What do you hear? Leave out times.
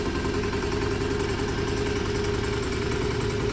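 An engine running steadily at idle.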